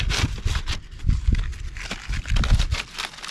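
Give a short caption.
Dry birch bark crinkling and tearing in quick rustles as it is pushed by hand into the cuts of a Swedish candle log.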